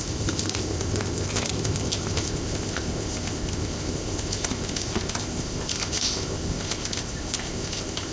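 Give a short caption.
Fireplace crackling: irregular sharp snaps and pops over a steady low rumble.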